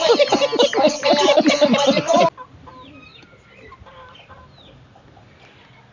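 Chickens clucking and cackling loudly, many short calls overlapping for about three seconds before cutting off suddenly, followed by faint high chirps.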